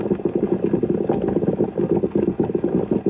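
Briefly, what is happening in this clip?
A steady low hum, like a fan or motor running.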